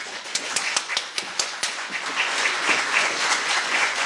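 Audience applauding: a few loud, separate claps at first, filling out after about two seconds into dense, steady applause.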